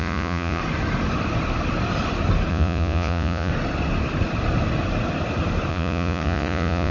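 Steady road and engine noise heard from inside a moving car's cabin: an even, low rumble with no breaks.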